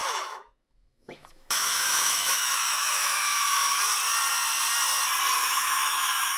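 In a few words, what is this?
circular saw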